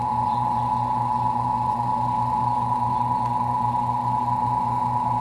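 Mondial Maxi Power 30 fan motor running out of its housing on the bench: a steady electric hum with a higher steady whine above it. It runs below its rated current, the sign that its winding is not shorted and is still good for use.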